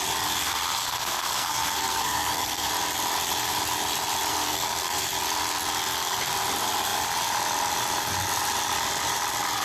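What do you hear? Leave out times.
Electric pet grooming clipper running with a steady buzz as it shaves a Persian cat's coat.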